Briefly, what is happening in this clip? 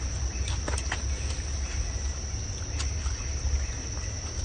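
Steady high-pitched insect drone over a low rumble, with scattered light clicks and a few short faint chirps.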